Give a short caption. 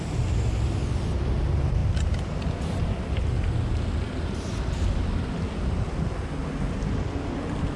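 Steady low rumble of outdoor street noise.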